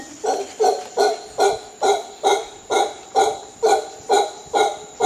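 Male mantled howler monkey calling: a drawn-out howl breaks off at the start and gives way to a steady series of short, rhythmic calls, about two a second.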